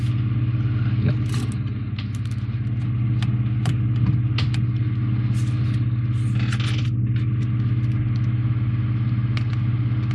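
Small clicks, ticks and scrapes of plastic model parts and a small screwdriver being handled, with a short scratchy rasp about six and a half seconds in. A steady low mechanical hum runs underneath.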